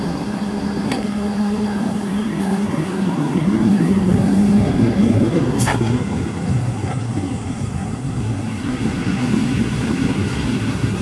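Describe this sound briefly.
Double-deck electric regional trains running past close by: a continuous rumble of wheels on rail.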